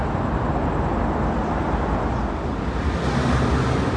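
Steady background noise of an open railway station platform: a low rumble with a hiss that grows brighter about three seconds in.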